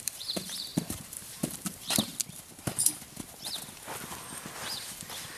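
Mustangs' hooves on a dirt corral as the horses move about: a run of irregular hoof thuds, with a few faint high chirps among them.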